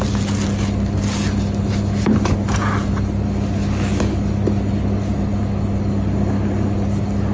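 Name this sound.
plastic wrap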